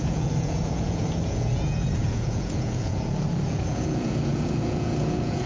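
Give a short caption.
Cabin sound of a MAZ-203 city bus on the move.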